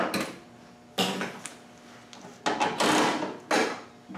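Cordless drill-driver run in several short bursts on a stubborn screw, with clatter from the metal panel between bursts.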